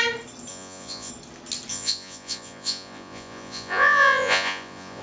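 Miniature schnauzer whining: a short rising-and-falling cry at the start and a longer, drawn-out one about four seconds in, with light clicks and taps in between.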